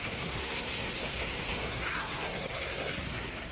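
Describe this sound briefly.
Hail and heavy rain pelting the windshield and roof of a Kenworth W900 truck cab: a dense, steady clatter heard from inside the cab.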